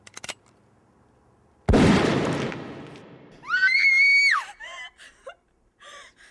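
A sudden loud bang that dies away over about a second and a half, then a woman screams for about a second and breaks into short gasping whimpers.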